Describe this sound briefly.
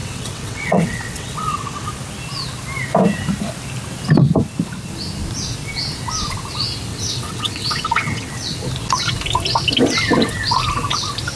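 Small birds chirping over a quiet background, with a few knocks against the wooden boat. Later, a plastic bag of shrimp crinkles and rustles in loud stretches as it is handled.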